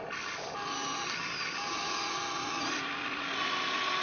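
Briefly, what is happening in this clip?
Electric motors of a radio-controlled toy excavator whining as it swings its cab and works the boom, arm and bucket.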